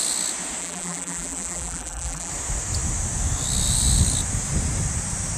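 Insects shrilling steadily, with short buzzing bursts every couple of seconds. A low rumble comes in about halfway through and grows louder.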